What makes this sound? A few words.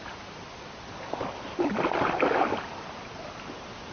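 fish splashing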